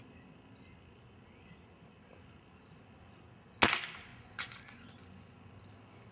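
Modified Crosman 2240 .22 CO2 pellet pistol, fitted with a stronger hammer spring and a long steel breech, firing one shot about three and a half seconds in: a sharp crack with a short decaying tail. About a second later come a few lighter clinks with a faint high ring.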